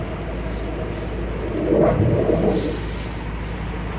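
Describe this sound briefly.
Drain-jetting machine running steadily as its high-pressure hose jets a blocked road culvert pipe, with water rushing.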